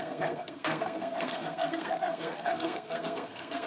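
Metal tongs scraping and clicking irregularly against a stainless steel sauté pan while stirring flour into frying chopped bologna and grease, over a sizzle. This is the flour being cooked in the fat to make a roux for gravy.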